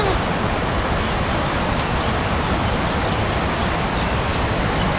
Lukezi, Grobnik, goats and lambs
Goats and lambs, river in background..
6 June 2010, ~19:00